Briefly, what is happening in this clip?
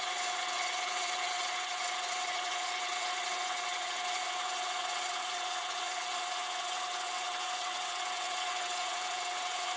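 Metal lathe running at a constant speed with a steady whine while a 1/4-inch pilot drill in the tailstock is fed slowly into a hard naval brass gear blank.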